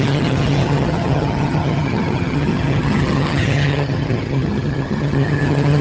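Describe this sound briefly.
Street traffic.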